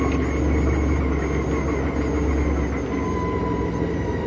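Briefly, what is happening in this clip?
Stock car running at speed, its engine heard from a camera mounted on the car's hood.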